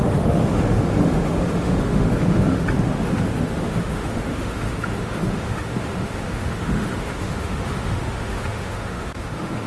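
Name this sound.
thunderstorm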